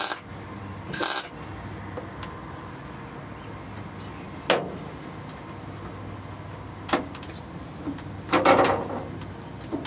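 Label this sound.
hammer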